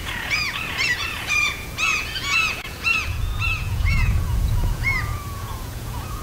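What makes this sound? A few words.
birds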